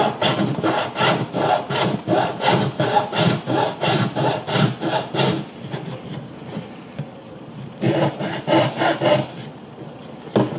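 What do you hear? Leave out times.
Fine-toothed hand saw cutting through a small strip of wood in quick back-and-forth strokes, stopping briefly a few times.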